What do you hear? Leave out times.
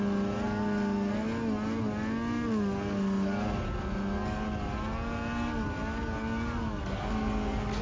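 Snowmobile engine under throttle, its pitch rising and falling again and again as the sled ploughs through deep powder.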